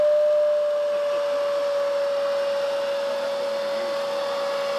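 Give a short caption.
Brushless axial-flux electric aircraft motor spinning a propeller on a test stand, run up from slow.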